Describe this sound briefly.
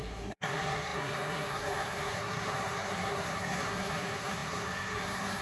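Claas Jaguar forage harvester and Massey Ferguson tractor working together at grass silage harvesting: a loud, steady machine drone with a held hum.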